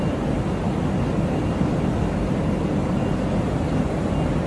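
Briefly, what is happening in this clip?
Steady factory background hum: an even rushing noise with no rhythm and no distinct events.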